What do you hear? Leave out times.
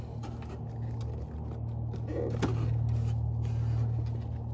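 A steady low hum runs underneath a few short, sharp clicks and light scrapes of plastic retainer clips being worked onto a refrigeration controller's housing in a stainless-steel panel.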